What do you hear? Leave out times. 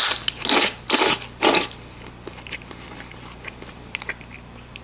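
Thick, wide Chinese glass noodles slurped loudly into the mouth.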